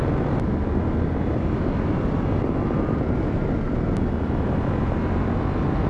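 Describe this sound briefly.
Yamaha Ténéré 700 World Raid's 689 cc CP2 crossplane parallel-twin running steadily under way at road speed, heard from the bike with road and wind noise. The engine note holds even throughout, with no gear change or sharp revving.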